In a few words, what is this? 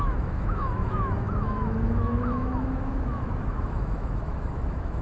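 bird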